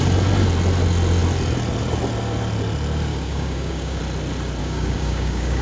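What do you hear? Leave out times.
Motorcycle engine pulling away and accelerating.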